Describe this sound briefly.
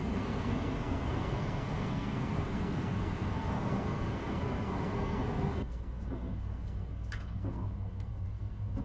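Running noise of the Sunrise Express sleeper train (a 285-series electric train) heard inside the carriage.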